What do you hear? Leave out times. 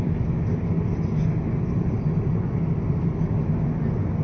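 Steady low rumble of air and engine noise inside an Airbus A350-900's passenger cabin, unchanging throughout.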